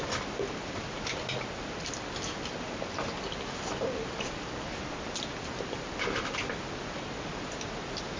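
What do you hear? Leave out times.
Someone eating from a polystyrene takeaway tray with a plastic fork: scattered light clicks and scrapes of the fork against the tray, with chewing, over a steady faint hiss.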